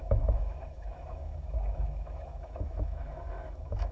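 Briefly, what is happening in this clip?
Muffled underwater rumble of water moving around the capsized 49er skiff's hull, picked up by a submerged camera, with many sharp knocks and clicks.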